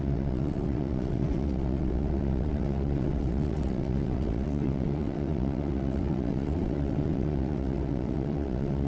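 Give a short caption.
Double-decker bus engine heard from inside the bus.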